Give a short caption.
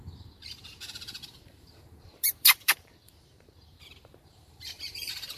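A flock of wild parrots calling from the trees.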